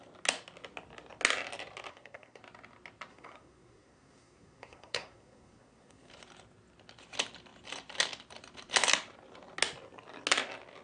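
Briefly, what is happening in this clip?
Small plastic gumballs clattering down a toy gumball machine's plastic spiral ramps and dropping into its plastic base, heard as irregular clusters of sharp clicks and knocks.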